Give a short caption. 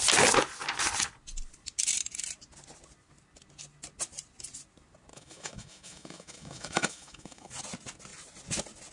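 Cardboard box and clear plastic blister tray of an action figure being opened and handled: irregular crinkling, rustling and scraping of plastic and card.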